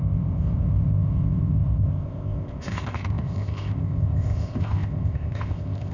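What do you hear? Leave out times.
Steady low rumble of wind and water around a small boat, with a few faint clicks and rattles from the spinning rod and reel as a mangrove snapper is reeled in.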